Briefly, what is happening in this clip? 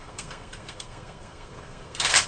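Spatula stirring and scraping panang curry paste as it fries in a pan, at the stage where the paste is cooked until its oil separates. A few faint scrapes come first.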